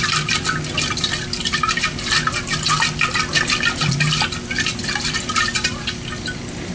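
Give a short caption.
Gasoline and water being swirled and sloshed together in a glass round-bottom flask, mixing the water in to draw the ethanol out of the fuel.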